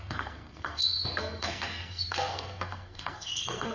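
Table tennis ball clicking off rubber-covered paddles and bouncing on the table in quick succession during a short-push and flip drill, about three hits a second.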